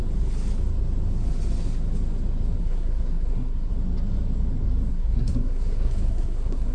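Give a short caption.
Steady low engine rumble on an airport apron, heard from inside a vehicle's cab.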